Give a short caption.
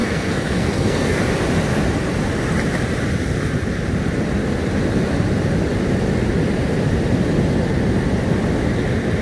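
Sea surf breaking and washing up a sandy beach: a continuous deep rushing wash.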